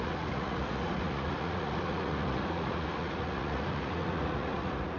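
Steady road noise inside a moving car's cabin: tyres running on a wet highway.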